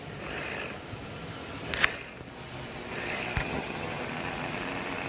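Large multirotor drones (hexacopters and octocopters) flying overhead, their propellers whirring steadily with a faint whine that swells and fades. There is a sharp knock about one and a half seconds in and a smaller one near the end.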